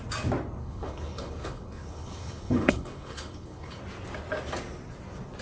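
Hands handling the front-panel switch leads and cables inside a steel PC case: light rustling with a few knocks against the case, the loudest about two and a half seconds in.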